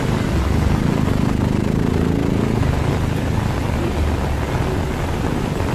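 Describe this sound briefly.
Heavy rain falling steadily, an even hiss of rain hitting the ground.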